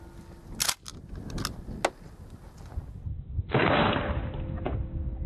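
A few sharp clacks and knocks, then about three and a half seconds in a 12-gauge shotgun shot slowed down, heard as a muffled, drawn-out boom that fades over about half a second.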